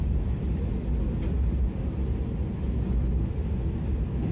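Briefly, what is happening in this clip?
Airliner cabin noise: a steady low rumble from the aircraft.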